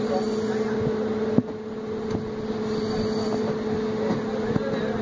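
Passenger train running, heard from aboard a moving coach: a steady rumble with a low, even hum, broken by scattered clicks and knocks from the running gear, the sharpest just under one and a half seconds in.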